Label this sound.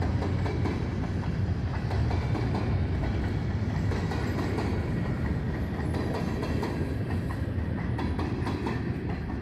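freight train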